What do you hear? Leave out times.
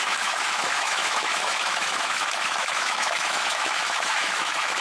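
Steady rushing of shallow water running along an earth channel.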